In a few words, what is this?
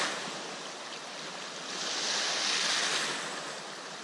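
waves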